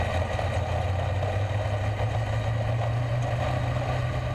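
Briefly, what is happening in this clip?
A World of Outlaws sprint car's 410 V8 running at steady, even revs, heard from a camera mounted on the car.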